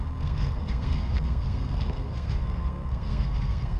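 Storm-force wind buffeting the microphone: a heavy, continuous low rumble.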